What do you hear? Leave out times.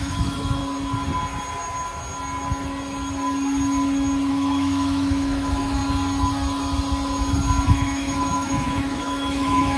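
Handheld cordless leaf blower running with a steady high whine, getting louder and quieter as it is swung around.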